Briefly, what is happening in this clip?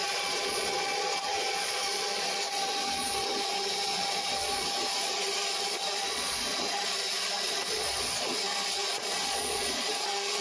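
Homemade milling machine running a 6 mm end mill through aluminium: a steady whine of the spindle with cutting noise over it.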